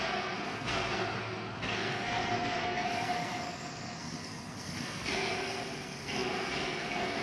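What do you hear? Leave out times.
Fabric laser cutting machine running.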